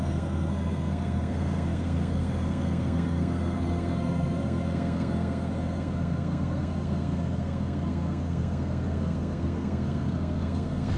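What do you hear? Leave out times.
Cummins ISBe5-225B diesel engine of an Alexander Dennis Enviro200 Dart 10.4m bus running steadily at an even pitch.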